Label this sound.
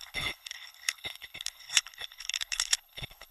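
underwater camera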